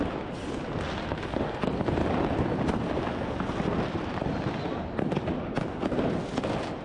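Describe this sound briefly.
New Year's Eve fireworks and firecrackers going off all around, a constant crackle of bangs and pops.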